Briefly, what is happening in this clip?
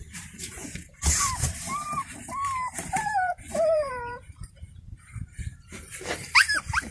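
Siberian husky puppies whining in short, high-pitched cries that rise and fall.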